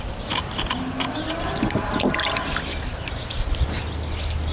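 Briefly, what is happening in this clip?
Coarse salt scattered by hand over meat and vegetables in a large metal pot.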